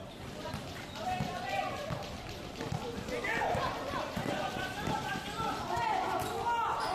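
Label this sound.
basketball bounce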